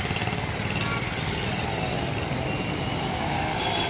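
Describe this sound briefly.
Steady road traffic noise: engines of passing cars, motorbikes and small trucks.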